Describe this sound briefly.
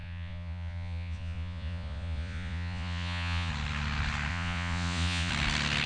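Piston-engined propeller aircraft flying low past, a steady engine drone that grows louder.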